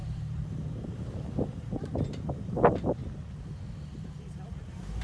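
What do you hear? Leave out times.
Jeep Wrangler TJ engine running at low revs as it crawls over rock ledges, with scattered knocks and crunches from the tyres and chassis on stone.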